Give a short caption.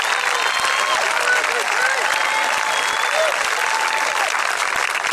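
Large grandstand crowd applauding and cheering steadily, with scattered shouts and whoops through the clapping.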